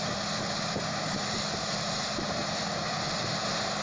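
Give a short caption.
John Deere 9680 WTS combine harvester running at work while cutting wheat: the steady drone of its diesel engine and threshing machinery, growing gradually louder as the combine draws closer.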